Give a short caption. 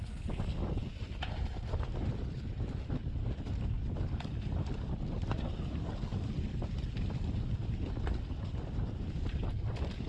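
Wind buffeting the microphone and a steady rumble of a mountain bike riding over a dirt forest singletrack, with frequent short clicks and rattles as the bike bounces over the rough trail.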